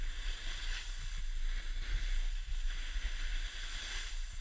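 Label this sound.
wind and snow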